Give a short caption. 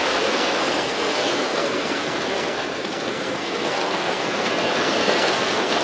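Ocean surf washing onto a beach: a steady rushing noise that swells and eases slowly.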